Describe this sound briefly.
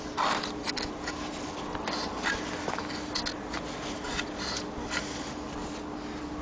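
Irregular clicks, knocks and fabric rustles as an antique Willcox & Gibbs chain-stitch sewing machine and the cloth in it are handled, over a steady low hum.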